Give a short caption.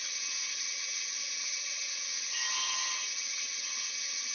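Harbor Freight mini-mill spindle running with a high steady whine as its gear cutter cuts teeth into a brass gear blank.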